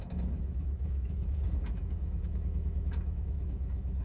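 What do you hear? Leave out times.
Steady low rumble inside the cabin of a vintage Volkswagen as it moves.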